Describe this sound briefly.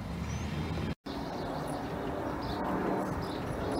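Distant aircraft passing high overhead: a low, steady rumble.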